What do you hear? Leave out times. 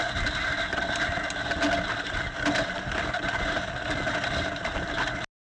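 Mountain bike disc brakes grinding, with grit between the pads and rotors: a steady, harsh grinding with a ringing hum in it, wearing the brake pads down.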